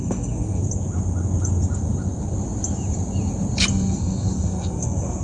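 Outdoor ambience: insects making a steady high drone, with a bird giving a quick run of about five short chirps a little over a second in, over a steady low rumble.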